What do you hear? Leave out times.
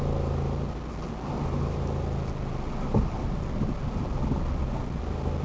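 A car's engine and road noise heard from inside the cabin while driving, the engine note stepping up and down.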